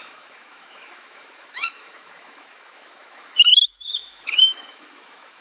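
Calls of a Moluccan cockatoo: a single sharp call about one and a half seconds in, then a quick run of three louder, higher calls about three and a half to four and a half seconds in.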